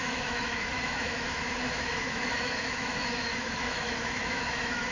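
Freight train of hopper wagons rolling steadily past at speed, with a continuous rumble and rattle of wagon wheels on the rails.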